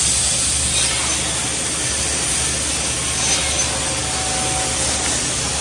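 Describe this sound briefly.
Woodmaster square corner-block cutting and drilling machine running with a steady low hum.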